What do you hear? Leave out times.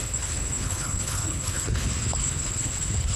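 Forest ambience: a steady, high-pitched insect drone over a low rumble.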